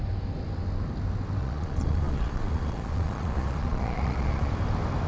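Small boat's outboard motor running steadily with the boat under way, under a steady rush of wind and water noise.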